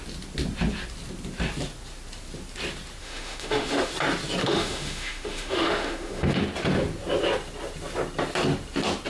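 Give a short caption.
Handling sounds as a rifle sling is tightened and a wooden-stocked air rifle is moved about on a table.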